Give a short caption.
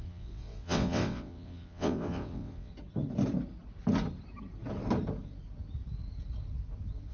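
Irregular knocks and clinks of metal camping gear being handled and set down.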